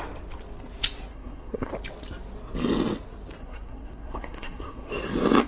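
Close-miked eating sounds of a person chewing and biting, with small mouth clicks, and two longer, louder slurps about two and a half seconds in and near the end.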